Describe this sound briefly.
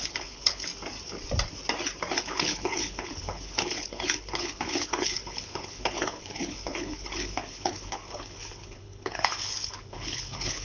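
Wire whisk beating a semolina batter for basbousa in a plastic bowl.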